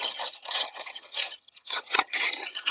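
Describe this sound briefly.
A series of short, irregular scraping strokes as the left pedal is threaded into the bike's crank arm and tightened with a wrench.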